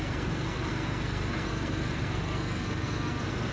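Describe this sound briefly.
A 10 kW canopied silent diesel generator set running steadily with a low, even hum.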